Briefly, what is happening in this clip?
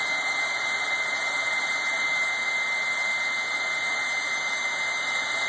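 Jet engine of a jet-powered Kenworth semi truck running with a steady high whine.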